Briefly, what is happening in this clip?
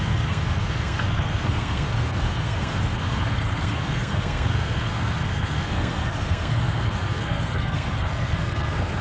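Steady rushing cockpit noise of an airliner cruising at high altitude.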